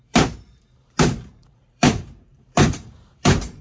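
Repeated hammer blows: seven sharp strikes a little under a second apart, each dying away quickly.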